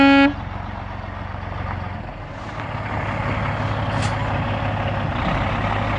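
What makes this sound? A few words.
truck engine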